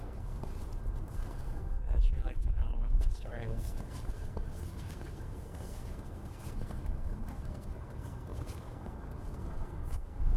East Village, Calgary, AB, Canada - What's the story?
“This is my Village” explores narratives associated with sites and processes of uneven spatial development in the East Village and environs. The recorded conversations consider the historical and future potential of the site, in relation to the larger development of the East Village in the city.